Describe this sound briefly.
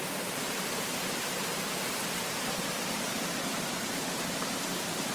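Shallow rocky creek running over stone ledges and small cascades: a steady, even rush of water.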